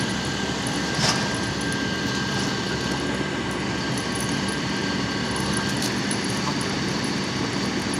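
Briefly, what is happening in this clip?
A steady mechanical drone with a constant low hum, like an engine or motor running without change.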